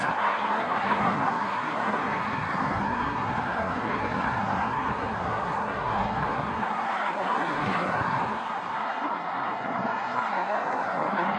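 Jet airliner engines as a steady rushing noise, with gusts of wind buffeting the microphone; the low buffeting eases about six and a half seconds in.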